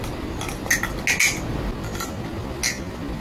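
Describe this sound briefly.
Pink balisong (butterfly knife) being flipped through a half Murnax trick: its handles and blade clack and click against each other in quick clusters.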